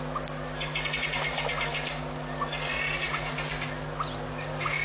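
Rapid pulsed animal calls in bursts of about a second, repeating roughly every two seconds, over a steady low hum.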